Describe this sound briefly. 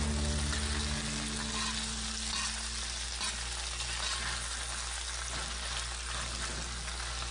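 Garlic chives and tofu sizzling in a hot wok as they are stir-fried, with a metal spatula scraping and knocking against the pan a few times.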